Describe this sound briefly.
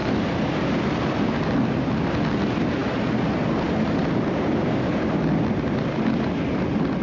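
Wind rush on the microphone and the rumble of a Vekoma roller coaster train's wheels on steel track as it runs at speed, heard from a rider's seat.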